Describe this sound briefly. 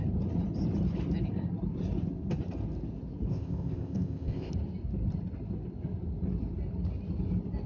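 Jet airliner landing, heard inside the cabin.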